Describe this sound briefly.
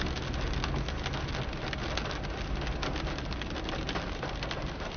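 Rain falling on a moving car, heard from inside the cabin: a dense, steady spatter of raindrop ticks on the roof and windshield over the low, even hum of the car's engine and tyres on the wet road.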